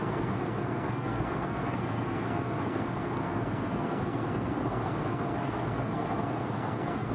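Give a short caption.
Steady cabin noise of an airliner climbing after take-off: engine and airflow drone heard from inside the cabin, even and unchanging, with a faint high whine over it.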